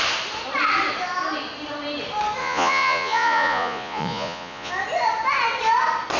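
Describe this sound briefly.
Kicks smacking a handheld kick paddle.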